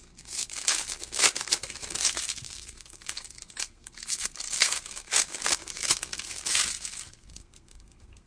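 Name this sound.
card pack wrapper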